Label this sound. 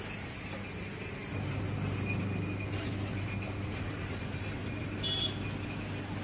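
traffic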